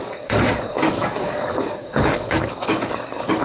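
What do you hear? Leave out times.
Curry shrimp in coconut milk simmering in a pot.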